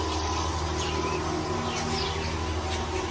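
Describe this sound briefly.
Small birds chirping, many short high chirps that slide downward in pitch, over a steady low hum.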